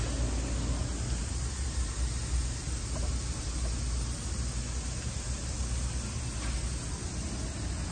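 Large shop drum fans running: a steady rushing hiss with a low hum underneath.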